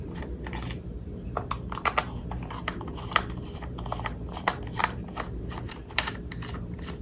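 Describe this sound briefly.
Precision screwdriver turning small screws out of a plastic remote-control car chassis: scattered small, irregular clicks and ticks.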